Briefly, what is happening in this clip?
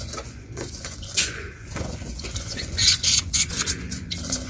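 Canaries bathing in a shallow stainless-steel water bowl: irregular bursts of splashing and pattering droplets as they flick water with their wings.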